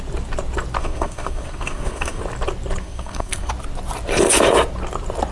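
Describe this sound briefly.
Close-miked eating of spicy tteokbokki: wet mouth smacks and clicks of chewing chewy rice cakes and thick glass noodles.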